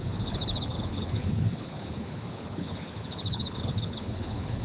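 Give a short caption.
Insects singing in the grass.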